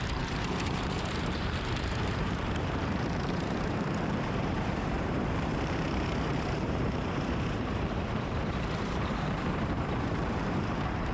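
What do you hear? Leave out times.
Onboard sound of a racing dirt go-kart: its single-cylinder four-stroke engine running loud and steady under race load.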